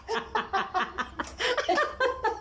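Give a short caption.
A woman laughing in quick, repeated bursts.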